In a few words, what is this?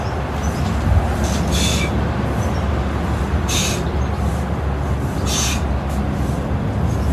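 breathing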